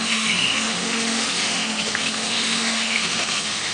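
Hot cooking oil sizzling steadily in a frying pan as raw mackerel tuna steaks are laid into it to fry.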